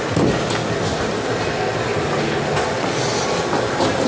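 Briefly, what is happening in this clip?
Bowling alley ambience: a steady rumble of bowling balls rolling on the lanes and pinsetter machinery running.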